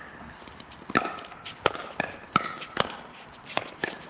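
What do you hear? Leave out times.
Pickleball paddles hitting a hard plastic ball in a rally.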